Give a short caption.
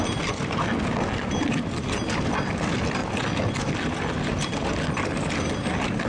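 Herrenknecht tunnel boring machine's cutting wheel grinding through rock just behind the shotcrete wall: a steady low rumble from inside the mountain with irregular cracking knocks, the sign that the machine is about to break through.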